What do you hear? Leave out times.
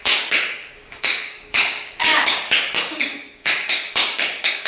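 Tap shoes' metal taps striking a wooden floor in fast rhythmic runs of sharp clicks.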